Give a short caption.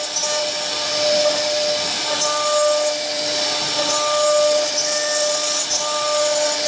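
CNC router spindle carving a relief pattern into a wooden door panel. A steady whine from the spindle runs over the hiss of the bit cutting the wood.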